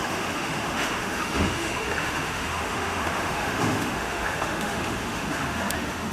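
A bus engine running steadily under a constant street noise.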